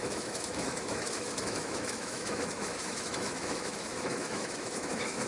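Automatic car wash heard from inside the car: water spray and spinning cloth brushes hitting the roof, body and windows, a dense, steady rain-like rush.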